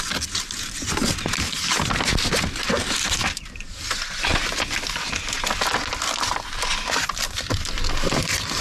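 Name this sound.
crinkling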